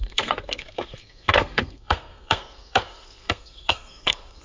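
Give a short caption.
Billhook chopping wood.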